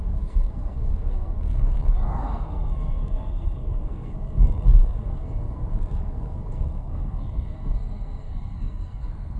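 Steady low rumble of a car's engine and tyres on the road, heard from inside the cabin. A brief knock about four and a half seconds in is the loudest moment.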